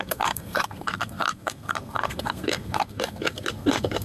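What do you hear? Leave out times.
Dry grey clay being bitten and chewed close up: repeated runs of sharp, brittle crunches, grouped into clusters with short pauses between bites.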